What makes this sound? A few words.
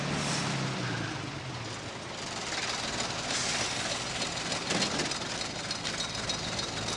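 vehicle engine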